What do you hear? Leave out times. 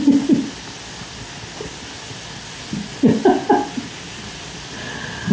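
Two puppies play-fighting.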